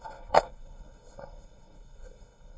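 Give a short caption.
Paper pages of a composition notebook being turned and handled.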